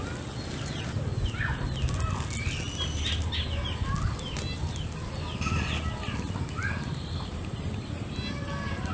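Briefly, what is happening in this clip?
Small birds chirping in many short, scattered calls over the crackle of an open wood fire.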